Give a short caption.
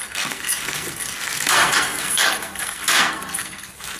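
Steel lifting chain clinking and rattling as it is wrapped and hooked around a plastic-bagged car engine, in many sharp irregular clinks.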